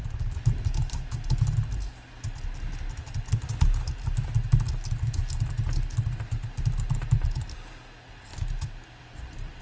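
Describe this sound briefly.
Typing on a computer keyboard: a quick, uneven run of key clicks.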